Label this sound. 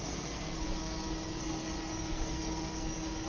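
air compressor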